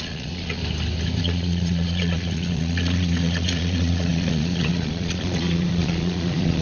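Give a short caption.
Antifreeze coolant poured in a steady stream from a plastic jug into a low, near-empty coolant expansion tank, splashing and trickling into the reservoir.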